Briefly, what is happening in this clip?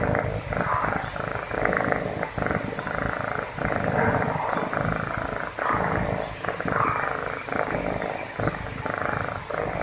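A young orange-and-white cat purring steadily and close up, the purr swelling and easing with each breath in and out.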